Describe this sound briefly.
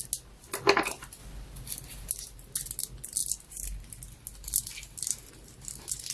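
Plastic piping bag crinkling as it is squeezed, with scattered small clicks of round beads dropping onto a bed of beads in a glass dish.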